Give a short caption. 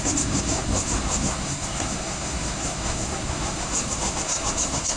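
Pencil scratching on paper in many quick short strokes, shading fur on a sketch. A faint low hum starts and stops in the background.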